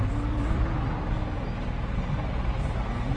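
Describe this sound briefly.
Engine of a heavy earth-moving machine running steadily at work, a low drone with two short swells in pitch.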